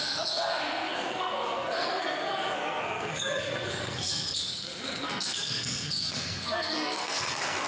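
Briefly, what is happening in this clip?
A basketball dribbling and bouncing on a hardwood gym floor, with players' indistinct shouts, echoing in a large gymnasium.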